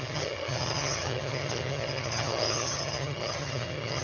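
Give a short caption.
Moulinex electric hand mixer running steadily at one speed, its twin wire beaters churning flour and milk into cake batter. There is a steady motor hum and whine.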